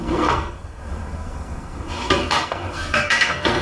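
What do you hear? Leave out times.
Metal parts clinking and scraping inside a Ford AOD automatic transmission case as the direct clutch drum is worked loose and pulled out.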